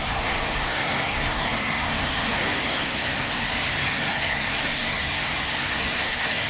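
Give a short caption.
Large stationary sawmill saw running steadily as it rips a red meranti beam into planks. It makes a continuous machine noise with a high, steady whine.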